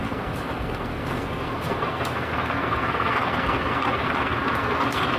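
Slow-running diesel engine of a loaded inland cargo barge working upstream, a steady low beat, under a rushing noise that swells in the second half.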